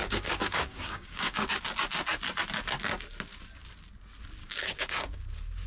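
Hands rubbing and scraping against a basin in quick repeated strokes, about five a second, easing off halfway through and picking up again near the end.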